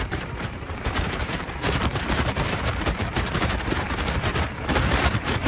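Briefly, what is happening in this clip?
Wind buffeting the microphone and water rushing along the hull of a boat running at speed, a loud, gusting roar that swells and eases.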